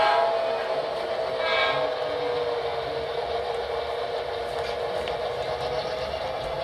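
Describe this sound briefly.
Sound unit of an HO scale model diesel locomotive: a steady engine sound whose pitch sags and rises slightly as the train moves.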